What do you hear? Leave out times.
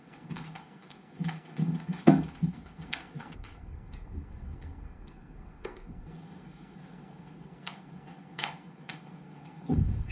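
A young Australian Shepherd whining and whimpering in short bursts, mixed with scattered clicks and knocks.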